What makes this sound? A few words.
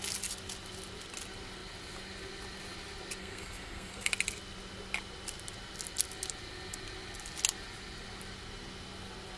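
plastic packaging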